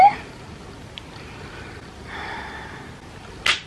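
A woman's voice rising sharply in pitch in a brief excited exclamation at the very start, then a quiet room with a faint soft rustle, and a single sharp click a little before the end.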